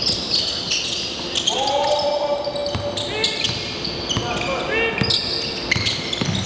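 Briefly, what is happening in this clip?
Basketball game sounds on a hardwood gym court: the ball bouncing as it is dribbled, many short sharp knocks, with sneakers squeaking on the floor and players' voices calling out.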